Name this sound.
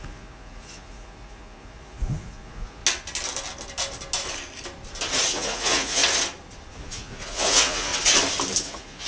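sheet metal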